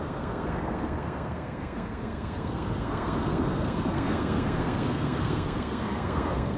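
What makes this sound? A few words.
surf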